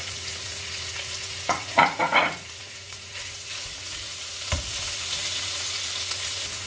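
Diced pork belly sizzling in hot oil in a wok with sautéed onions and garlic, stirred with a wooden spatula, the meat just added for browning. The stirring gets briefly louder about one and a half seconds in, and there is a single knock about four and a half seconds in.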